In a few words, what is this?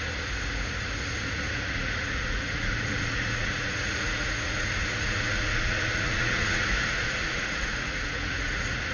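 snowmobile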